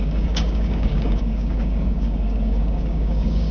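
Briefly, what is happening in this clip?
A 4x4 truck's engine running steadily in low gear, heard from inside the cab, with the body and loose gear clattering and knocking as it crawls over a rocky trail.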